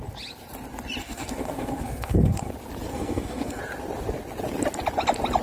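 A flock of rose-ringed and plum-headed parakeets flying in and landing, wings flapping, with one loud low thump about two seconds in. A flurry of short, sharp sounds comes near the end.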